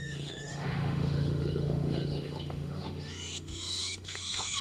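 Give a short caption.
Young long-tailed shrikes calling in their cage.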